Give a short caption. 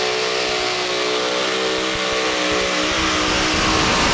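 Modified pulling tractor's multiple supercharged engines running at full throttle under load.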